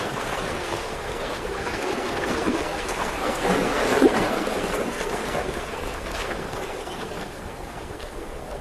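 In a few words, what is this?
waves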